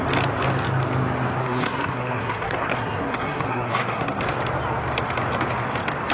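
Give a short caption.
Handheld camera handling noise: irregular small clicks and rustles over a steady low hum and hiss outdoors.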